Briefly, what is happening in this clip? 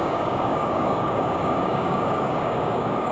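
Sound of a Class 47 diesel-hauled train running away down the line after passing, the noise of wheels on rails fading steadily.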